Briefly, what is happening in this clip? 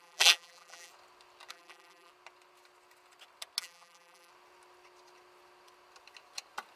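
Scattered small metallic clicks and taps as screws and a screwdriver are handled on a power supply's sheet-metal case.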